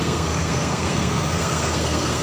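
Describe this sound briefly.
Steady road traffic noise from cars and motorcycles passing on a city street, an even rumble that keeps going.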